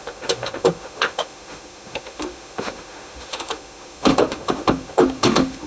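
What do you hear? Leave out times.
Clusters of sharp clicks, knocks and rattles as the parallel lift roof of a pickup hardtop camper canopy and its fittings are handled from inside during setup.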